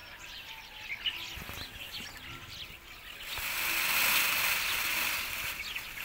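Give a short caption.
A few faint bird chirps.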